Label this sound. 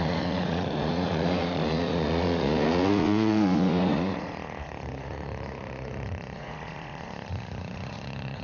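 RC airplane engine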